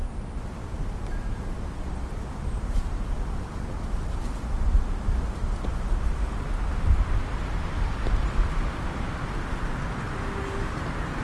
George Washington Hwy, Clayville, RI, USA - Singing tree in a windstorm
A singing tree in heavy wind. You can also hear Rhoda the puppy sniffling around, a small bell or fence from a nearby house in this otherwise very quiet nature area. It was moments before a heavy rainstorm passed through the area, very windy and you can hear some small raindrops before the deluge. Recorded with Olympus LS-10 and LOM mikroUši
Rhode Island, United States, 28 March, 11:30